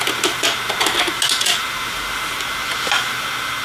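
Computer keyboard being typed on: a quick run of key clicks for about a second and a half, then a single further click about three seconds in.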